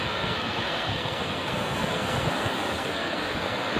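Rough surf breaking steadily on the shore in stormy monsoon seas, with strong wind buffeting the microphone.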